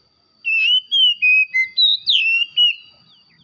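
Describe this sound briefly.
Oriental magpie-robin singing.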